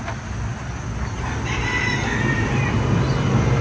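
A rooster crowing faintly, once, from about one and a half seconds in, over a low steady hum.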